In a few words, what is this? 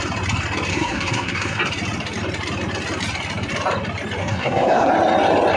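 tractor engine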